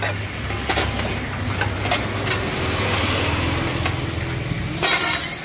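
Low, steady hum of a road vehicle's engine that swells through the middle, with a few sharp knocks of a cleaver chopping on a wooden board near the start and a clatter of knocks near the end.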